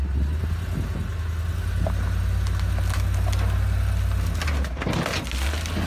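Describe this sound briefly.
Ford F-550 dump truck's engine running steadily in low gear as the truck crawls over a log-filled ditch.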